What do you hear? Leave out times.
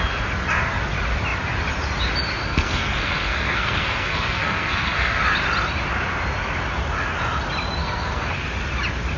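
A large flock of corvids cawing continuously, many birds calling over one another as they fly in to roost at dusk.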